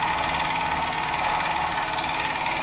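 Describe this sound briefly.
Wilesco D20 toy steam engine running steadily, an even mechanical sound from the small cylinder and flywheel.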